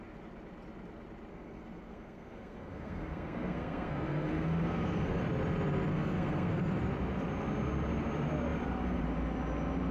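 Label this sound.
bus engine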